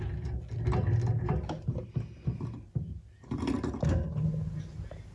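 Budgerigars moving about: faint scratching and clicking, with one sharp knock a little past three and a half seconds in.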